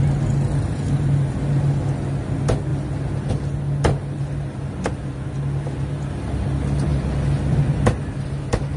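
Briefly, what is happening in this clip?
A cleaver chopping roast duck, each cut knocking sharply against a steel pan: about a dozen irregular knocks.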